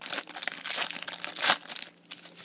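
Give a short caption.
Plastic wrapper of a trading-card pack being torn open and crinkled.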